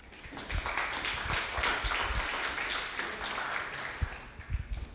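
Small audience clapping, starting about half a second in and dying away after about four seconds.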